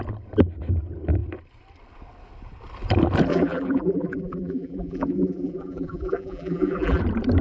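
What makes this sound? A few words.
boat motor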